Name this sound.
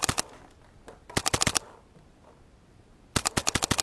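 paintball marker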